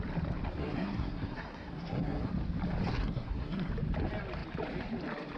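Wind buffeting the microphone in a heavy, uneven rumble, with water sloshing and splashing against a small sailboat's hull.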